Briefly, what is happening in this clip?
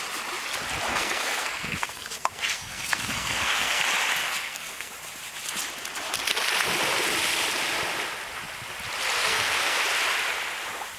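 Small waves breaking and washing up onto a sandy beach.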